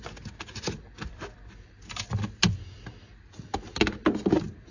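Plastic trim covers and a rubber floor mat being handled and fitted back in place: an uneven run of clicks, knocks and scrapes, with the loudest knocks a little past halfway and near the end.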